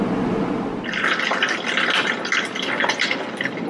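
Lemon juice poured from a plastic bottle into a glass measuring cup: a steady stream that turns uneven about a second in.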